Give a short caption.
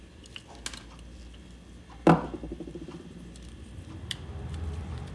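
Small clicks and knocks of plastic and metal parts as an ME-8111 limit switch is taken apart by hand with a screwdriver, the contact block coming away from the switch housing.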